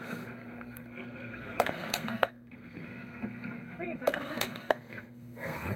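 Indistinct voices in a small room, with a few sharp clicks and a steady low hum.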